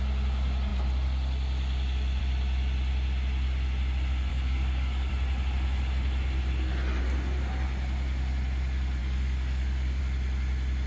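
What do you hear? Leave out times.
Rollback tow truck's engine idling steadily, a constant low hum.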